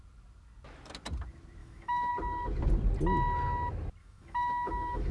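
A car's ignition key clicks about a second in. After that the dashboard warning chime beeps a single clear tone over and over, about once every 1.2 seconds, over a low rumble from the car.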